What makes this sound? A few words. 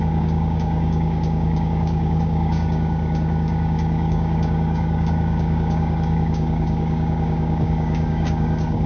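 car engine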